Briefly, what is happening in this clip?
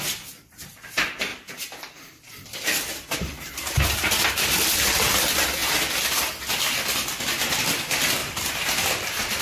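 Sheet of adhesive paper crackling and rustling as a cat stuck to it scrambles and runs, its paws peeling off the sticky surface.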